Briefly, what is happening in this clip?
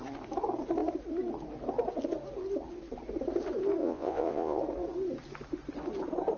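A flock of pigeons cooing, many overlapping coos making a steady, dense chorus.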